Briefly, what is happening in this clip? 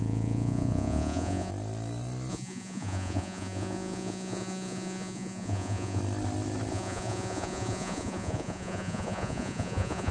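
Mutt Akita 125's single-cylinder engine running through a slash cut exhaust freshly repacked with glass fibre packing, revved up and down several times.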